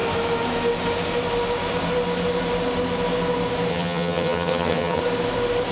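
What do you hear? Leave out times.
Class 170 Turbostar diesel multiple unit pulling away under full power: its underfloor MTU six-cylinder diesel engines and Voith hydraulic transmissions give a loud, steady howl over a low engine rumble, the whine rising slowly in pitch as the train gathers speed.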